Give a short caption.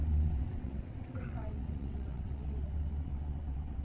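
Chevrolet Camaro SS convertible's V8 running while the car drives with the top down: a steady low rumble of engine and road noise heard from inside the open cabin.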